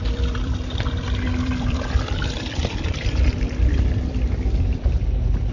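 Water trickling and splashing from the spout of a stone street drinking fountain into its basin. It is loudest from about a half to three and a half seconds in and fades after that, over a low rumble.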